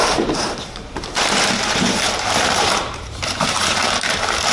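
Cardboard and paper packing crinkling and rustling as a shipping box is opened and unpacked by hand, with two brief pauses.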